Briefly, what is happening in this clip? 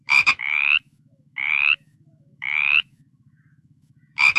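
A frog calling: short high calls repeated with silent gaps between them.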